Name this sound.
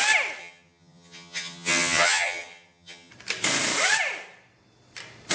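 air ratchet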